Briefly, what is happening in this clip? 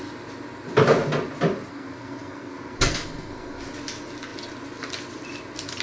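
Kitchen doors being opened and shut while someone fetches something.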